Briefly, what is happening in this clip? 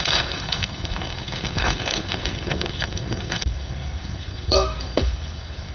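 Thin dry sticks of a small wood fire crackling and snapping as it is fed by hand: three sharp cracks spread through, over light rustling.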